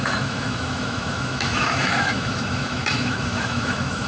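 Hot oil sizzling in a metal kadai as a perforated metal skimmer stirs through it, tapping sharply against the pan twice, about a second and a half apart.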